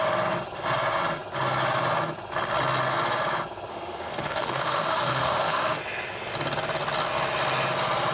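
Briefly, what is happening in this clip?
A wood lathe spinning a cylindrical blank while a hand-held turning chisel cuts into it: a loud, continuous cutting noise over the lathe's running.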